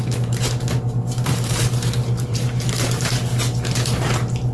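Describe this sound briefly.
Plastic bag of thawed shredded hash browns crinkling and rustling with irregular crackles as it is handled and pulled open, over a steady low hum.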